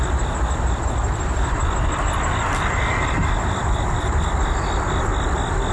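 Outdoor background noise: a steady low rumble and hiss, swelling briefly in the middle, with a faint high chirping that pulses about four or five times a second.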